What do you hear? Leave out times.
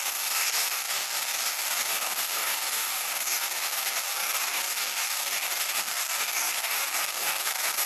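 Freshly washed fresh mint leaves sizzling in hot oil in a metal pan with fried spices, stirred with a spatula; a loud, steady frying hiss with crackle.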